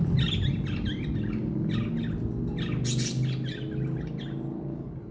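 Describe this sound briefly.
Pet budgerigars chirping and squawking, a string of short, sharp calls throughout.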